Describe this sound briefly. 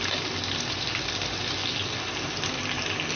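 Chicken pieces sizzling in hot oil with onions and green chillies in a pan.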